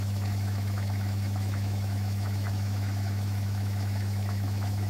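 Aquarium pump running with a steady low hum, over a faint trickle of water with small scattered ticks.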